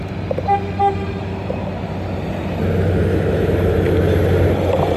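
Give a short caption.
Diesel commuter railcar running over an elevated flyover.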